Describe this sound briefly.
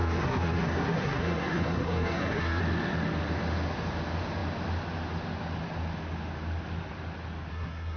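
Diesel locomotive engine running with a low drone as it draws a train of coaches through a rail yard.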